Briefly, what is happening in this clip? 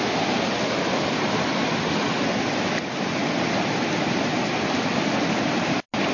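Rushing river rapids.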